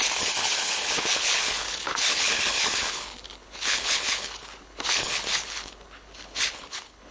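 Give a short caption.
Dry seeds poured and rattled into a plastic blender jar in a series of short, uneven rattles.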